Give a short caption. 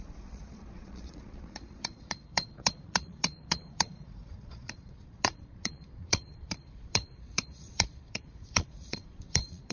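Hammer striking metal, about two dozen sharp blows at a brisk pace, each with a short ringing note.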